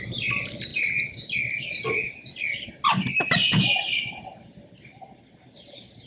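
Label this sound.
blender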